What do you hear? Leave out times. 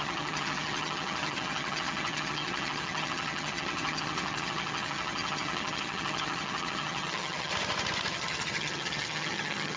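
Small single-cylinder diesel engine running steadily under load, driving a chaff cutter with a spinning flywheel that chops dry straw as it is fed in.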